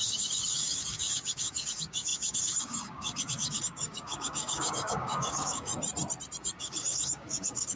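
Chickadee nestlings in a nest box begging: a raspy, high-pitched chatter repeated many times a second, with brief pauses.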